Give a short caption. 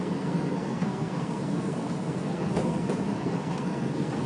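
R142 subway car running at speed on elevated track, heard from inside the car: a steady rumble of wheels on rail with scattered sharp clicks.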